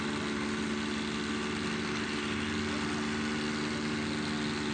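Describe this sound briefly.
Diesel engines of rice combine harvesters running steadily at idle.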